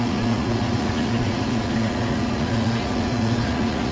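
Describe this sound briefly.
Parts-washer pump running with a steady hum while its hose sprays solvent with an even hiss, washing out a disassembled transmission valve body.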